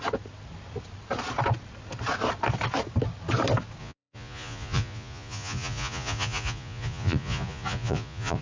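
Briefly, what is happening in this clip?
A kitchen knife chopping on a wooden cutting board.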